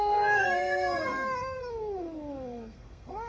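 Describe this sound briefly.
Two cats caterwauling at each other.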